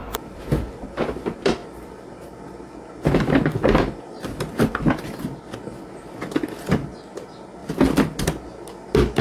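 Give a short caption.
Small objects being handled indoors: irregular clicks, taps and knocks with brief scuffs, coming in clusters.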